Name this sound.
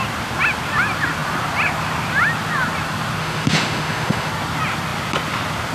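soccer ball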